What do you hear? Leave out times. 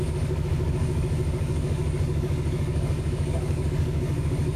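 Class M9 diesel-electric locomotive idling while standing at the platform, its engine a loud, steady low hum that does not change in pitch.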